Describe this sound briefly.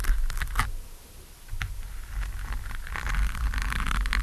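Close-miked foam microphone windscreen being handled: sewing pins scraping and clicking as they are drawn out of the foam, with a few separate sharp scrapes in the quieter middle.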